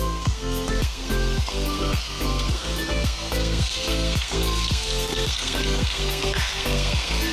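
Hot oil in a frying pan sizzling as potato pieces are dropped in, the sizzle thickening as more pieces go in.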